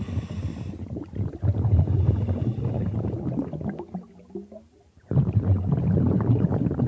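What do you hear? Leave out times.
A scuba diver breathing through a regulator close to the microphone.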